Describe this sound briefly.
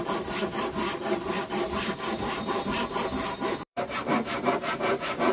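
Hand saw cutting through an old weathered wooden plank, in fast, steady back-and-forth strokes with a few short pauses.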